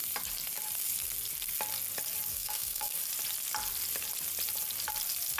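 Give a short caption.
Chopped garlic sizzling in hot oil in a non-stick pan.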